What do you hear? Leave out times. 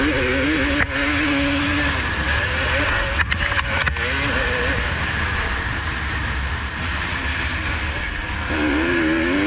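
Single-cylinder two-stroke motocross engine of a 1985 Honda CR250R racing, its pitch rising and falling again and again as the throttle is worked, over a heavy low rumble.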